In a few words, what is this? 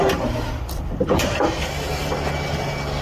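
hoist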